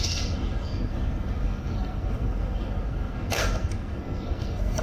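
Sanyo cassette recorder's eject key pressed with a single sharp mechanical click about three and a half seconds in, the cassette door springing open, followed by a few lighter clicks.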